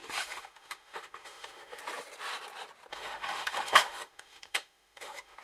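A cardboard box and its plastic-windowed cardboard insert being handled and pulled apart: irregular scraping and rustling with small clicks. The loudest sound is a sharp snap about four seconds in.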